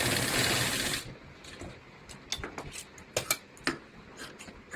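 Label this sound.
sewing machine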